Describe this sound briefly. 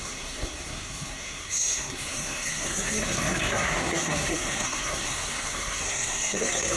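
Scuba breathing through a regulator underwater.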